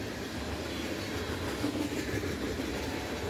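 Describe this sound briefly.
BNSF manifest freight train at track speed.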